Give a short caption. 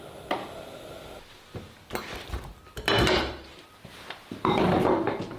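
Bone stock being made.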